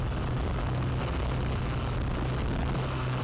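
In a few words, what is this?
drone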